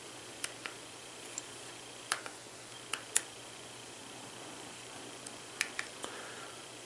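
Remote control buttons clicking as the Xiaomi Mi Box S settings menu is navigated: about ten sharp presses in small quick groups, over near silence with a faint steady high tone.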